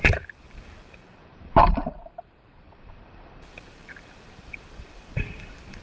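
Speargun shot underwater, heard through the camera housing: two sharp knocks about a second and a half apart, the second louder with a brief ringing tail, and a fainter knock near the end.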